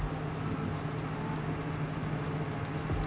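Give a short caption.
Beef fat from a tomahawk steak dripping onto hot charcoal, sizzling steadily with small crackles as the fat side sears on the barbecue grill, over a steady low hum.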